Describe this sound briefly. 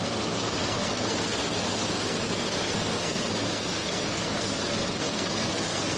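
Diesel-engine-driven paddy thresher running steadily at work: a constant low engine hum under a dense rattle of grain and straw being thrown across the shaking sieve.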